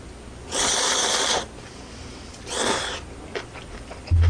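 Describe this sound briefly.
A person slurping noodles with loud sucking slurps.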